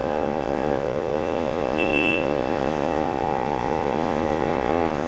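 Bajaj Pulsar RS200's single-cylinder engine running at riding speed, its note rising slowly, with wind and road noise on the helmet microphone. A brief high beep comes about one and a half seconds in.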